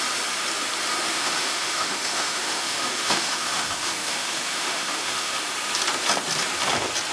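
Sled runners hissing steadily over packed snow while a dog team pulls, with a few faint ticks.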